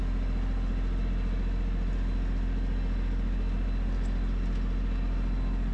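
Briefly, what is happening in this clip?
Tractor engine running at steady revs while being driven, a low, even hum with its overtones.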